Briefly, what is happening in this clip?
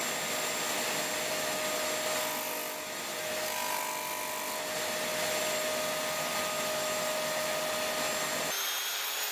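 Electric bench sander running steadily while a wooden tool handle is pressed against it and sanded to an octagonal shape, a constant motor hum under a rasping sanding noise.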